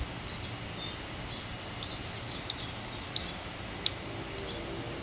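Backyard ambience: a steady low rumble with faint, short high-pitched bird chirps and a few sharp ticks scattered through it.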